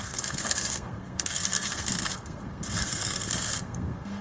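Power tool cutting into a limousine's steel body, throwing sparks: three harsh, hissing cuts about a second long each, with short pauses between them.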